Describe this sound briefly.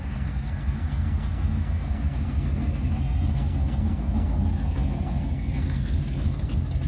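A car engine idling close by, a steady low hum with an even pitch.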